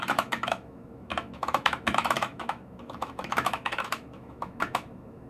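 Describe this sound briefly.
Fast typing on a Corsair K95 RGB Platinum mechanical keyboard with linear Cherry MX Speed switches: a dense run of key clacks, broken by a few brief pauses.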